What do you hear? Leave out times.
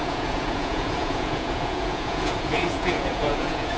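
ER2 electric train running, heard from inside the driver's cab: a steady running noise with a constant hum. A few single sharp knocks come through along the way.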